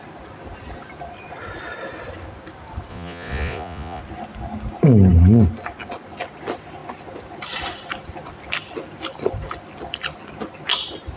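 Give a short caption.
Close-miked eating sounds of a person eating by hand: chewing, lip smacks and small sharp mouth clicks throughout.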